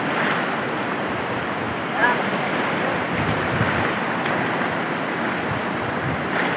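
Fast, swollen floodwater of a river rushing steadily.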